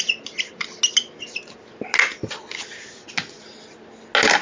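Trading cards and hard plastic card holders being handled on a tabletop: small clicks and rustles, one sharp click about two seconds in, and a short scrape of plastic near the end.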